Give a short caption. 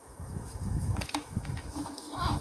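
Origami paper being folded, tucked and pressed flat by hands on a board: uneven low bumps and rubbing, with a few sharp clicks.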